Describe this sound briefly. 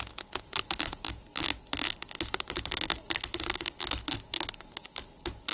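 Velcro hook-and-loop tape rasping against a Velcro pad, fibres catching and tearing loose in many short crackling strokes.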